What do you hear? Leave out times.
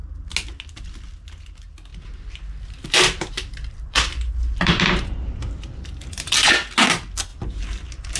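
A console being wrapped in a plastic bag and taped up: about a dozen short bursts of crinkling and tearing, with quieter handling between them.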